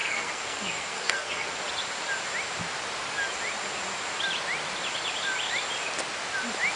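Outdoor bush ambience: scattered short bird chirps and whistles, busiest near the middle, over a steady high-pitched tone and a soft hiss. A single sharp click about half a second in.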